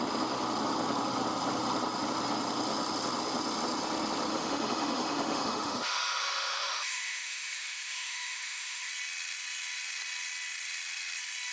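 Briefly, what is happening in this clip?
Milling machine running with an end mill cutting a metal workpiece held in the vise, a steady whirring machine sound.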